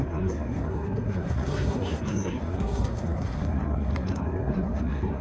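Border collies making brief, excited dog sounds while chasing a flirt-pole lure, with faint scattered clicks over a steady low rumble.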